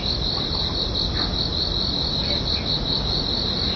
福州山公園, Taipei City, Taiwan - Sound of insects
In the park, Sound of insects, Frog sound
Zoom H2n MS+XY
5 July